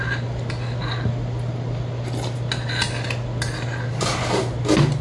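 Metal spoon scraping and clinking around the inside of a heavy black bowl as the last of the food is scraped out, in short irregular strokes, with one louder clack about five seconds in.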